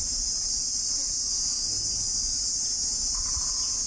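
Steady, high-pitched chorus of insects chirring in the surrounding vegetation.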